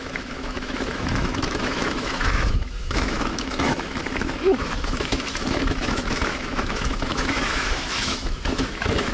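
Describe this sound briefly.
Electric mountain bike's tyres rolling fast over a rocky gravel trail, with a constant crunching rattle of stones and bike parts, wind buffeting on the camera, and a faint steady hum underneath.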